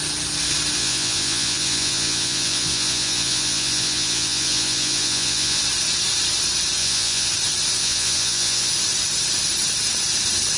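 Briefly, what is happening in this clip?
CNC drilling machine working on a structural steel plate: a steady high hiss with a low machine hum beneath.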